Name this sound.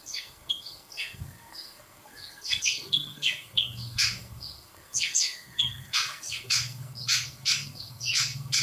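fantail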